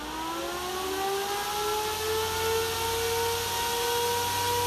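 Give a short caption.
Antminer A3 ASIC miner's cooling fans spinning up as the miner boots.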